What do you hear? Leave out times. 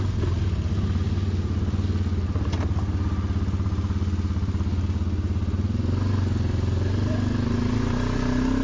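SHARMAX quad bike's engine running under load off-road, its pitch rising and falling a few times as it is revved and eased off.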